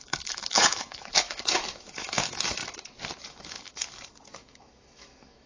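Foil wrapper of a Panini Select football card pack being torn open and crinkled by hand as the cards are pulled out. The crinkling stops about four and a half seconds in, leaving only a few faint clicks of the cards being handled.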